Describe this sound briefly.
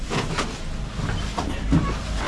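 A wooden cabin door being handled, with footsteps: an irregular run of knocks and clicks over a steady low hum.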